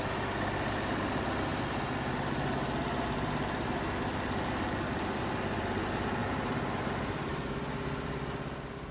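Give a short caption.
Tractor diesel engines running steadily under load.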